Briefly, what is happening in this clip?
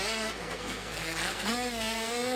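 Motocross bike engines revving hard and easing off as riders go around a dirt track, the pitch rising and falling with the throttle.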